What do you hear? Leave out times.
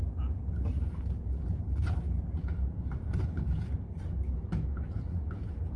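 A few short knocks and rustles from wires being handled at a metal junction box, over a steady low hum.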